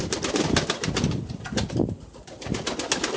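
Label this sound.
pigeon wings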